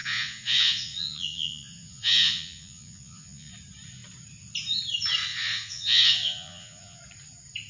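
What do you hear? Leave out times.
Drongo calling.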